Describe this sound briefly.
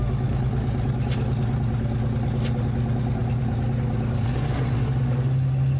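A vehicle engine running at a steady speed on a dirt road, a continuous drone that holds nearly the same pitch throughout, with scattered faint ticks over it.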